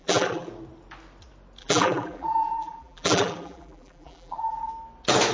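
Cybergun PT92 CO2 airsoft pistol firing four single shots, about one and a half seconds apart, each a sharp crack that dies away quickly. A brief high ringing tone follows two of the shots.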